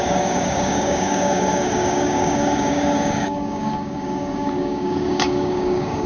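Gas canister stove burning steadily under a lidded pot of water being heated. A single sharp click comes about four and a half seconds in.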